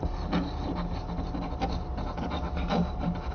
Sound effects > Objects / House appliances
OBJWrite-Blue Snowball Microphone, MCU Quill, Pen, Writing Nicholas Judy TDC
A quill pen writing.